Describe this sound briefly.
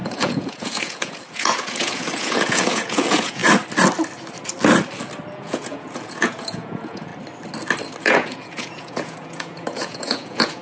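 Irregular metallic clinks, knocks and scrapes of hand tools working burnt copper windings out of a three-phase electric motor's stator, with a few louder strikes.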